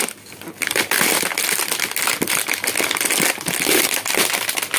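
Plastic wrapping and snack packets crinkling and rustling as a cardboard cookie box is handled and pulled out from among them, in irregular bursts of crackling that start about a second in.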